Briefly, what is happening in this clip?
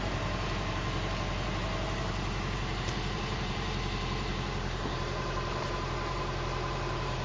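A 2005 Subaru Forester's flat-four boxer engine idling steadily at about 1,000 rpm while still cold, heard from inside the cabin.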